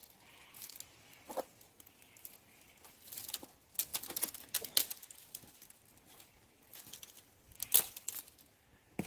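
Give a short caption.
Scattered rustling, crinkling and sharp clicks, a dozen or so at irregular intervals.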